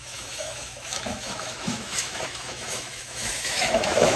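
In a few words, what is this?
jacket rustling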